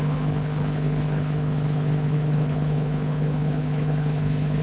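Steady electrical mains hum with a faint hiss underneath.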